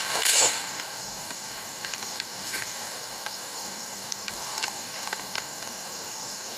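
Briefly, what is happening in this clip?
A single shot from a Magnum Research Baby Desert Eagle 9mm pistol, sudden and loud.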